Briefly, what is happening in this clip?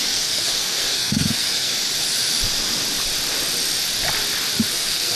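Steady high hiss of outdoor nature ambience, with a few soft low thumps.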